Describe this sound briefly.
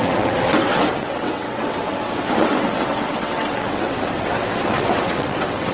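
Hydraulic excavator running while it tips a bucketful of broken rock and soil into a dump truck's steel body. The rocks clatter and thud into the bed, with several sharp knocks among them.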